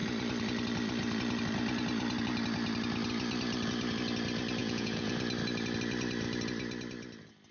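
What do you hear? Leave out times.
Neotech NH872 chainsaw, a Husqvarna 372 clone with modified ignition timing, running steadily at full throttle through a cut in wood.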